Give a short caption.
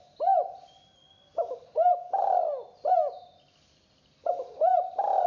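A spotted dove cooing.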